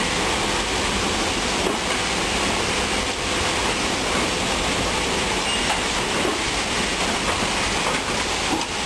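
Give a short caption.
Steady, loud mechanical din of industrial sewing machinery running.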